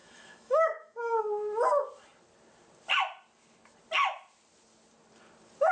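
A man imitating a puppy: whiny, yelping dog noises that rise and fall, two short harsh barks around two and a half and three and a half seconds in, then more yelps near the end.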